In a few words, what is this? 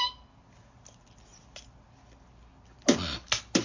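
voice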